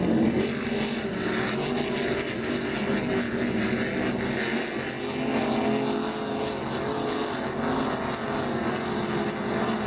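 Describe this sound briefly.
Engines of offshore racing powerboats running at speed, a loud steady drone of several engine tones whose pitch wavers and slides as the boats pass.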